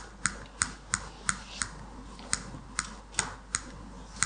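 A series of sharp, dry clicks, about two to three a second, at fairly even spacing.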